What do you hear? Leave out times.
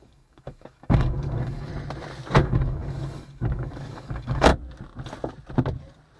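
Twin Astir glider rolling over the ground after landing: a low rumble with sharp knocks and clacks from the airframe that dies away as it comes to a stop.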